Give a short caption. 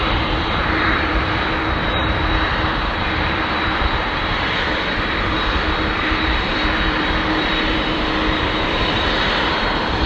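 Jet airliner engines running, a steady whine that drifts slightly lower in pitch.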